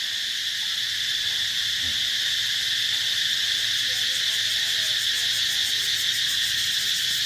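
Loud, steady, dense chorus of insects: an unbroken high-pitched buzzing drone.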